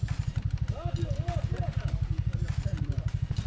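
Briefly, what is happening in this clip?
Off-road 4x4 engines revving up and easing off as the vehicles push through deep mud, over a steady low engine rumble.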